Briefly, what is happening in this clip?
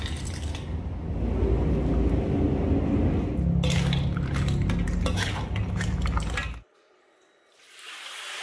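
Cooking in a wok over a gas burner: clinking pots and utensils as seafood is tipped in, with a low hum underneath.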